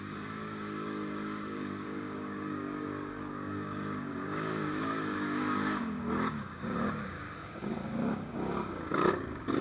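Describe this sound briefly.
Can-Am ATV engine running and revving as it rides.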